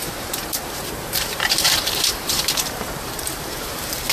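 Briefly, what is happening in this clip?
Small twig-and-stick campfire crackling.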